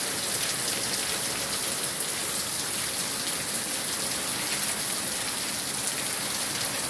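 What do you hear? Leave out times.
Heavy rain falling steadily, with streams of water pouring down and splashing onto leaves.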